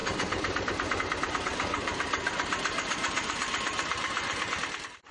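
Auto-rickshaw engine running with a rapid, even beat. The sound drops out briefly about four and a half seconds in, then the engine carries on.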